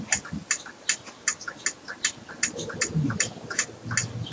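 Clock ticking steadily and faintly, about two to three ticks a second.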